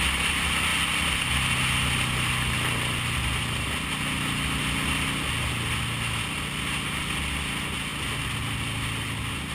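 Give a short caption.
V-twin cruiser motorcycle engine running at road speed, with wind noise on the microphone.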